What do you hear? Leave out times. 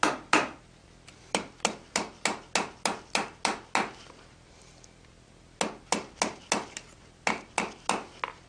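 Hand hammer striking a red-hot iron bar on an anvil in groups of quick blows separated by short pauses.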